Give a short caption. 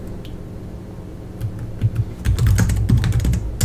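Computer keyboard being typed on, faintly, in short runs of keystrokes.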